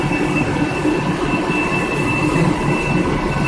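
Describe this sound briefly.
Hyupshin Drill Master 5000 CNC drilling machine running as its X and Y axes travel: a steady mechanical drone with a low hum and a thin high whine that keeps cutting in and out.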